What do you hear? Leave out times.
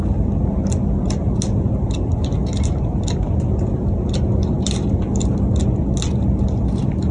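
Hand pruning shears snipping dormant grapevine canes.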